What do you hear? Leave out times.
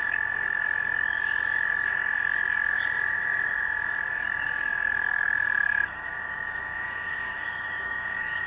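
Frog chorus.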